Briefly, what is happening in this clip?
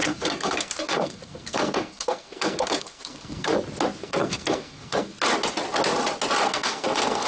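Hammer blows on the wooden planks of a boat hull under construction.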